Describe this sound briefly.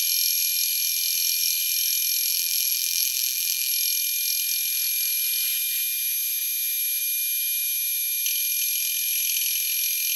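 Round column milling machine running a homemade fly cutter through a facing cut on a cast iron Cummins 5.9 exhaust manifold.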